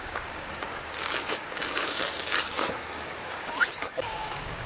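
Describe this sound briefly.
Close-up eating sounds, with many sharp lip smacks and chewing clicks and a few short voice murmurs, over the steady rush of a stream.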